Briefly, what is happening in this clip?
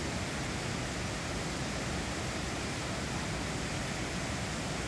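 Large cascading waterfall: a steady, loud rush of falling white water.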